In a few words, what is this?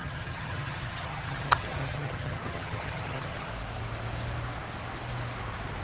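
turboprop aircraft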